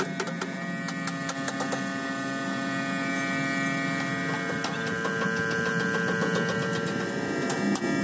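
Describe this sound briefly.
Paint spray gun hissing over a steady mechanical hum with rapid ticking.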